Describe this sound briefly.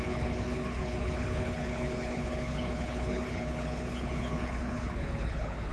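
Case 580 Super M backhoe's diesel engine running steadily as the machine drives, heard from inside the cab.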